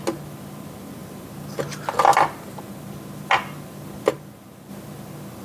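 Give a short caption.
Small sharp clicks and taps of tweezers and a soldering iron handled while soldering fine wire strands onto a circuit board.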